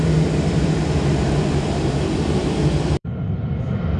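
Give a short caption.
Airbus A330-800's Rolls-Royce Trent 7000 jet engines running steadily as the airliner taxis.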